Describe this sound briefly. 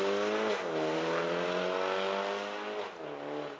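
BMW 430i's B48 turbocharged 2.0 L four-cylinder breathing through a Fi valvetronic catback exhaust with catless downpipes, blipped repeatedly from idle so the note rises and falls with each rev. A few sharp cracks come between the revs.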